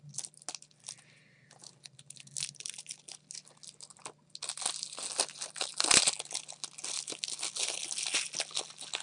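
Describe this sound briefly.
Plastic shrink-wrap being torn and crinkled off a Blu-ray case, in long stretches of dense crackling.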